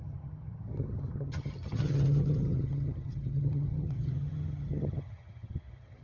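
2020 Honda Civic Si's turbocharged 1.5-litre four-cylinder, fitted with an aftermarket catback exhaust, running low at first. About two seconds in it suddenly gets loud and holds high revs for a couple of seconds. The revs then fall away and the engine drops back to a quieter rumble.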